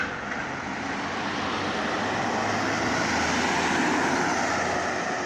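A modern jeepney minibus passing close by at speed: a broad rush of engine and tyre noise that swells to its loudest about four seconds in and then starts to fade.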